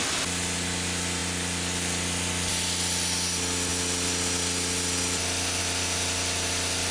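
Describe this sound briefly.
Water spray hitting a coated alloy wheel, a loud even hiss.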